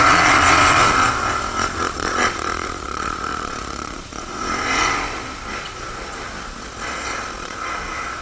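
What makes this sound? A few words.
ATV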